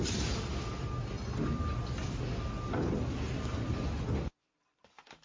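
Busy warehouse-store ambience: a steady rumbling hubbub with a few sharp knocks and a faint beep repeating about once a second. About two-thirds of the way in it cuts off suddenly to near silence, with faint crinkles of packaging.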